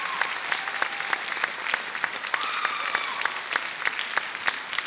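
Audience applauding, dense irregular clapping, with a few voices calling out over it.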